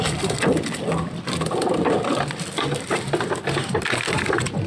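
Hands working chili-powder seasoning into raw pork chops on a plate: faint wet handling sounds with scattered small clicks and taps, one sharper click a little past halfway.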